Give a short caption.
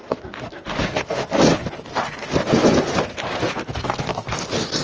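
Scuffing and scraping as a large roll of breathable membrane is carried and squeezed through a narrow gap beside an OSB shed wall, with footsteps and breathing.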